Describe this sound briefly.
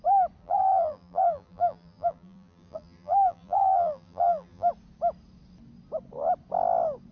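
Spotted dove (tekukur) cooing.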